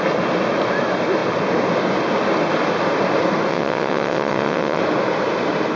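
Whitewater river rapids rushing loudly and steadily, recorded close to the water's surface.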